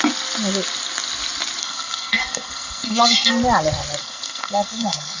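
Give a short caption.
Onion and garlic frying in oil in a cooking pot while being stirred, with a steady sizzle.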